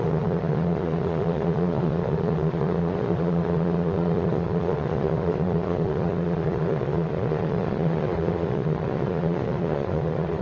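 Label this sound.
machine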